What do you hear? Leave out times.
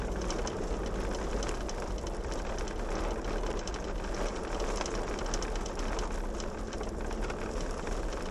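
Steady road noise of a vehicle driving on a hard-packed snow and gravel road, heard from inside: an even drone of engine and tyres, with faint scattered ticks.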